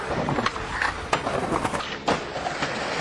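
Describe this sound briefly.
Skateboard wheels rolling on concrete, broken by the sharp clacks of the board popping and landing tricks.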